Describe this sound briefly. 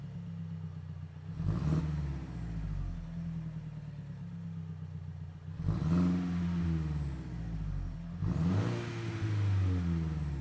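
Alfa Romeo 159 TBi's turbocharged four-cylinder petrol engine idling through a Wizard straight-through rear exhaust section with no silencers, blipped on the throttle and falling back to idle each time.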